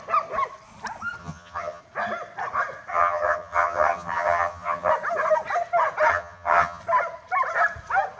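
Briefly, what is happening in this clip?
Hunting dogs on a wild boar hunt barking rapidly and without letup, short barks tumbling over one another.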